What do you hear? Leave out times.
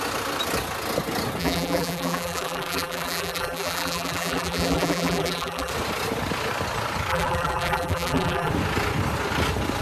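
Engine of a high-clearance tractor running steadily as it drives along a dirt farm track, with the cab's rattle and road noise.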